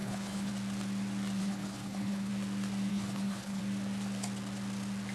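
A steady low hum, with one sharp tap near the end as a fingertip strikes the tablet's touchscreen keyboard.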